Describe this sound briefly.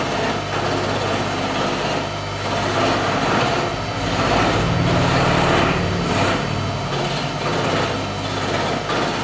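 Electric wood lathe running with a steady hum.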